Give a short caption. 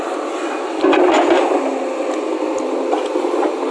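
JCB backhoe loader working its rear bucket: steady engine and hydraulic running.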